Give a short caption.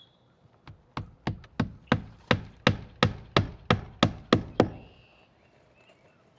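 Hammer driving nails through a new window's nailing flange into the wall, tacking the plumbed window in place.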